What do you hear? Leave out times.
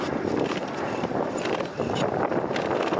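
Bicycle tyres rolling on a concrete path, with frequent rattling clicks from the moving bike and wind buffeting the microphone.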